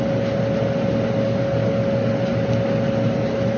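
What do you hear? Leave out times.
A steady machine hum with a constant whining tone over a low drone, unchanging throughout.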